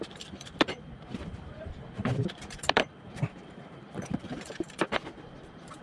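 Sped-up workshop sounds of tools clicking and clanking on metal as the engine of a 25cc backpack mist sprayer is unbolted from its frame: scattered sharp clicks, the loudest about one second and two and a half seconds in.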